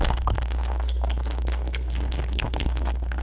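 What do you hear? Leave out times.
A small brush rubbed and scratched directly on the silicone ears of a 3Dio binaural microphone, giving dense close-up crackling and scratching over a steady low hum.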